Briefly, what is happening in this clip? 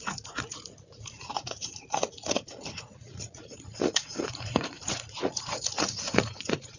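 Crunching and chewing from bites of a crisp chocolate-dipped snack held right at the mouth: a dense run of sharp crackles throughout, with chewing sounds between bites.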